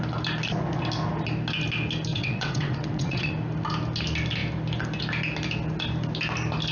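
Balls of flour dough deep-frying in hot oil in an aluminium pot: bubbling with scattered small crackling pops, over a steady low hum.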